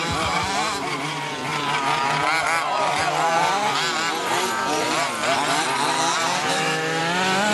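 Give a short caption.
Several small nitro engines of 1/8-scale RC off-road buggies racing, high-pitched and overlapping, each revving up and down as the cars accelerate and brake around the track.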